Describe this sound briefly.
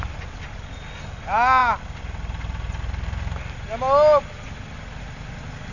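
Dump truck engine running at idle.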